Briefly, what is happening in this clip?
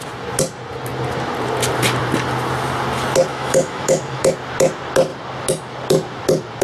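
Steel wedges and feathers set in drilled holes in a PA bluestone slab, struck one after another with a hammer.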